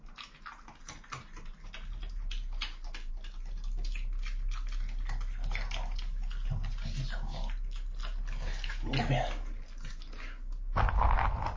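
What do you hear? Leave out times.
Eurasian badger eating food off the floor.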